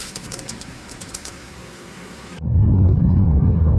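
A quiet hiss with a quick run of light clicks. After an abrupt cut about two and a half seconds in, a loud low rumble of road and wind noise from a moving car.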